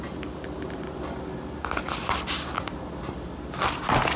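Paperback book pages being handled and turned: a few soft taps and rustles, then a louder flurry of paper rustling with a sharp tap near the end.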